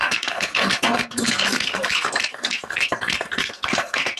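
Audience applauding: many hands clapping in dense, irregular claps.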